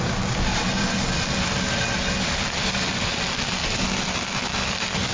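Steady sizzling hiss of seared chicken-breast cubes in a hot frying pan as they are tipped out onto a plate.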